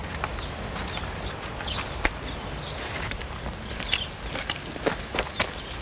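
Irregular light scrapes and clicks of hand plastering: rye straw being pressed and smoothed into soft clay plaster with a trowel and a narrow float. A low steady hum lies underneath.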